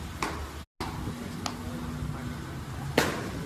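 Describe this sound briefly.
Hard fastballs popping sharply into catchers' leather mitts in a bullpen, a few pops in quick succession with the loudest two close together.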